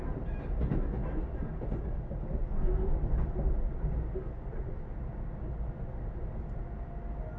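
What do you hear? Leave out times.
Keisei AE100 electric train running, heard inside the passenger car: a steady rumble of wheels on rail with scattered faint clicks.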